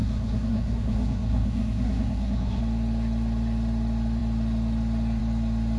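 Engine of a trailer-mounted asphalt crack-sealing machine running at a steady speed, a constant loud drone.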